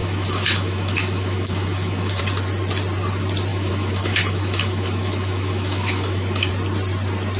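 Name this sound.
computer mouse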